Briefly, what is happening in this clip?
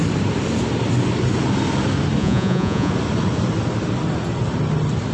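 Steady low rumble of road traffic, with a constant low hum in it.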